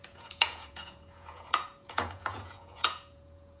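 A spoon clinking against a ceramic plate and plastic containers while sugar and cornstarch are spooned onto diced raw chicken, giving about six sharp taps with brief ringing. A faint steady hum runs underneath.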